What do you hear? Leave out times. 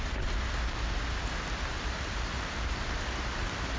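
Steady rain falling, an even hiss.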